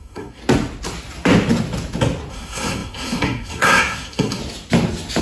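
Plastic engine-bay cover over the brake fluid reservoir being fitted back into place by hand: a series of light plastic clicks and knocks, the loudest about three and a half seconds in.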